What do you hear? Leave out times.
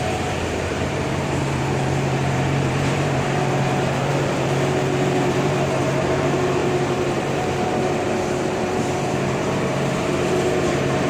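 Steady hum of mechanized laundry machinery running: a constant low drone with faint higher tones that come and go.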